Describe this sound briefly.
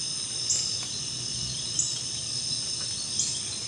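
Insects singing outdoors: a faint, steady high-pitched trill.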